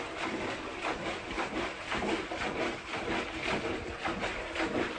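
A pet eating noisily from a plastic bowl: a rapid, irregular run of crunching and clattering chews.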